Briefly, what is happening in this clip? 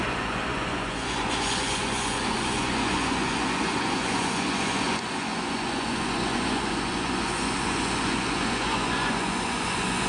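A fire engine running steadily at the scene, giving a continuous engine noise, with voices talking in the background.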